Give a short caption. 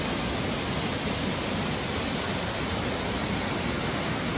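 Brandywine Falls, a 60-foot waterfall, rushing: a steady, even sound of falling water.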